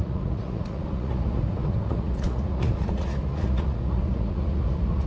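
A few light clicks about one and a half to three seconds in, from a socket wrench working the scooter's engine oil drain bolt loose, over a steady low hum.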